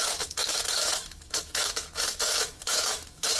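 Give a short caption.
A brand-new GAN Skewb speed puzzle being turned quickly by hand.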